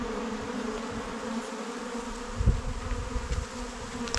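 A swarm of honey bees clustered on a bush, buzzing as a steady hum. A brief low thump comes about halfway through.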